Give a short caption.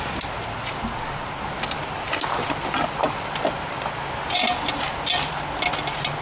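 Metal tongs scraping and clinking while hot coals are moved from a campfire grate onto a cast iron Dutch oven lid.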